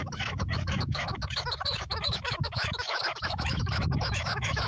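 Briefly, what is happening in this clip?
Chukar partridges calling: a rapid run of repeated cackling notes over a low rumble.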